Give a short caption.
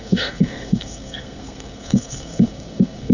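Soft dabbing taps, about a dozen.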